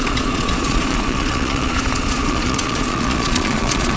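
Egg frying in a little oil in a small nonstick pan on a very hot plate: a steady sizzle with fine crackling throughout.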